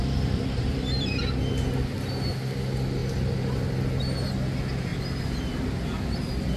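Steady low drone of a boat's engine running, with a few faint high bird calls over it.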